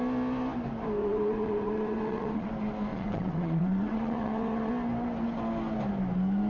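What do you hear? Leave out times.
Peugeot 106 rally car's engine running hard at high revs, heard from inside the cabin.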